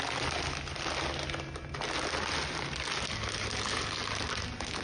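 Thin plastic wrapping of a jigsaw puzzle box crinkling continuously as hands tear off the shrink wrap and tug at the stubborn plastic bag of puzzle pieces.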